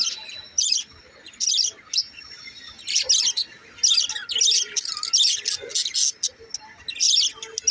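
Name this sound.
budgerigar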